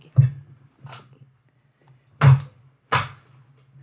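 A few short, sharp clicks and knocks, the loudest about two and a half seconds in, over a faint steady low hum.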